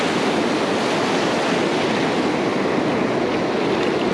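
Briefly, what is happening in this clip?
Ocean surf washing up a sandy beach, a steady rush of breaking waves and foam, with some wind on the microphone.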